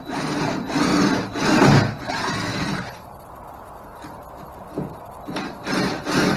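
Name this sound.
drill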